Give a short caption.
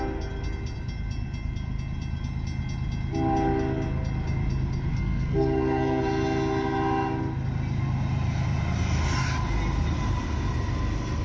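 Diesel locomotive horn sounding the grade-crossing signal as a train approaches: four long blasts with a short one before the last, each louder as the train nears.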